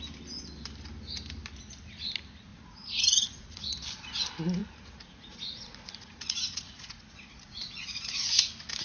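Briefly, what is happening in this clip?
A domestic cat's claws scratching and raking tree bark in repeated bursts of short scratchy strokes, with birds chirping faintly in the background.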